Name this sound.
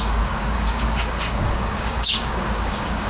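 bird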